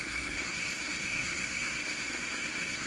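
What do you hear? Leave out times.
Power drill running steadily as it bores a hole through the bus's fibreglass roof.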